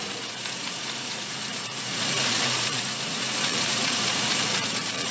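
Machinery running steadily: a low, even hum over a hiss, a little louder from about two seconds in.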